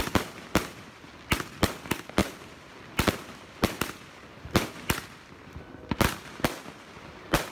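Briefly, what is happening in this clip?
A 260-shot firework cake firing.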